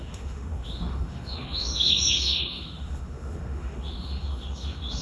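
Several short, high-pitched bird chirps, the loudest about two seconds in and another near the end, over a faint low steady hum.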